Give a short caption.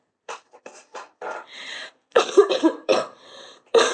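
A woman coughing into her hands.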